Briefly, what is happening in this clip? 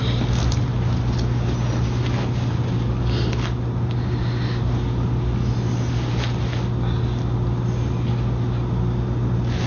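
Steady low hum of room tone.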